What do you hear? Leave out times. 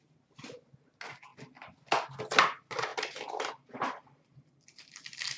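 Upper Deck Synergy hockey card packs being torn open and their wrappers crinkled by hand: a run of short, irregular tearing and crinkling noises with a few brief pauses.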